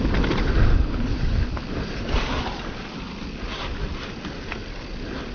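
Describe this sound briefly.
Mountain bike riding fast down a dirt trail: a steady rumble of tyres over the ground, with scattered knocks and rattles from the bike.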